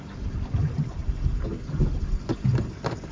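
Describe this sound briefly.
Wind noise on the microphone aboard a small boat on the water, low and uneven.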